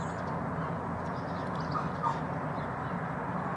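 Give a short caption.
Birds chirping and calling over a steady distant rumble and hiss.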